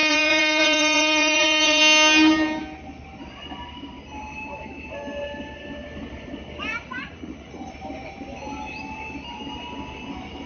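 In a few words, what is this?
train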